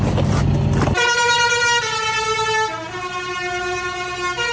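A low engine rumble cuts off abruptly about half a second in. A slow run of long held, pitched notes follows, stepping down and back up in pitch like a tune, over a quiet background.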